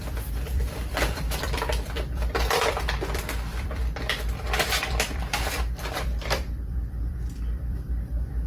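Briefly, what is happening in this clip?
Cardboard action-figure box being ripped open and its plastic packaging crinkled.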